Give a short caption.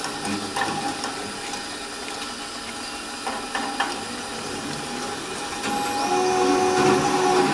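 Raimondi tower crane's electric drive motors heard from the operator's cab, over a steady hum.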